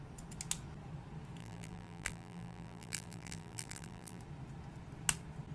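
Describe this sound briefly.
Plastic building bricks clicking and snapping as small pieces are pressed onto a plate by hand.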